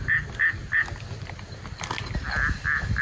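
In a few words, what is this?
frog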